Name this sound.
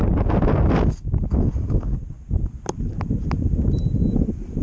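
wind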